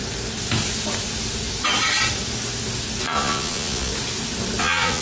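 Plantain slices sizzling in oil on a steel flat-top griddle. A metal spatula scrapes across the griddle surface several times as slices are pressed flat and moved.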